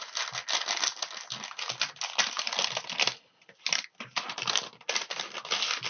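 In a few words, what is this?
paper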